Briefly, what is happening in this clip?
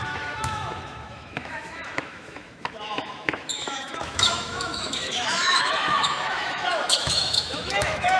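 A basketball bouncing on a hardwood gym floor during live play, with repeated sharp impacts, among unintelligible shouts and calls from players and spectators that echo around the gym.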